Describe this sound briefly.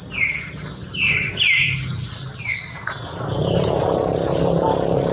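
Birds chirping over and over in short, high, falling calls.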